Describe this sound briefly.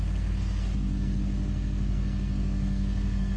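Turbocharged Subaru flat-four engine idling steadily, with even firing pulses, while its ignition timing is checked with a timing light.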